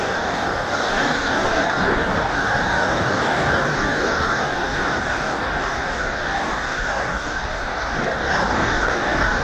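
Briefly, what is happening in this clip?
Sea surf: waves breaking and washing up a sandy shore in a steady rush that swells louder now and then as bigger waves come in.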